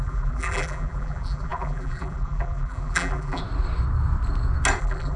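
Small G-clamps being tightened onto steel angle iron: a few sharp metal-on-metal clicks, about three, from the clamp screws and sliding tommy bars, over a steady low hum.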